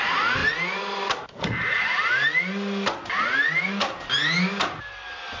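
DeWalt cordless framing nailer firing nails into lumber, about four shots. Each shot is a rising motor whine that ends in a sharp bang, and near the end the motor's whine dies away.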